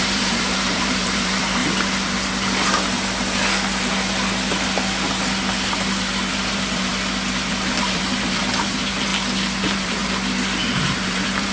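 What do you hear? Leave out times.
Pork chops with onions and green peppers sizzling in a frying pan while being stirred with a silicone spatula: a steady hiss with a few light scrapes and taps of the spatula, over a steady low hum.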